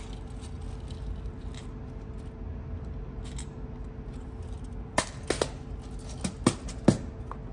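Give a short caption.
Clear plastic compartment boxes of nail charms and rhinestones being handled and set down: scattered light clicks and clacks of plastic, with the small metal charms clinking inside.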